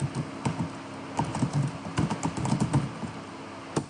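Typing on a computer keyboard: a quick run of key clicks for about three and a half seconds, then one separate click near the end.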